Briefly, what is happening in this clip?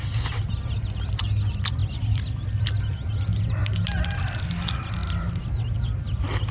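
Chickens clucking now and then, over a steady low rumble with scattered sharp clicks.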